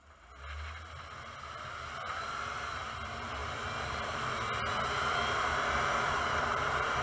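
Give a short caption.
Road and tyre noise heard from inside the wheel well of a 2008 Lexus IS350 on Tein adjustable coilovers, with scattered small knocks and rattles from the suspension over the road surface.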